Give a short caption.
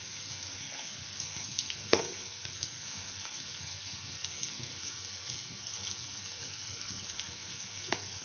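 Chopped onion and vegetables sizzling in hot oil in a kadhai, a steady hiss. A metal spatula stirs them now and then, with sharp clicks and scrapes against the pan.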